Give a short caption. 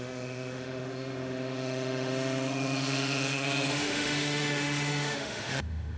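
Small youth ATV engines accelerating hard down a dirt drag strip: the engine note climbs steadily in pitch and grows louder, peaking as the quads pass.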